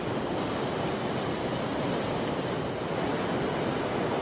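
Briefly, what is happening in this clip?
Steady rush of flowing stream water.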